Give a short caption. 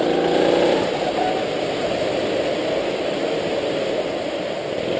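Go-kart's small engine running under throttle, heard from onboard the kart, its revs rising and falling repeatedly through the lap.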